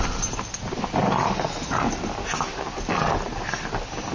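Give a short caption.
A small long-haired dog rolling and squirming on its back on carpet.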